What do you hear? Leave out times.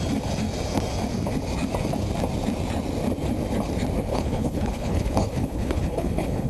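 A narrow-gauge steam train passing at close range over a level crossing: the steam locomotive first.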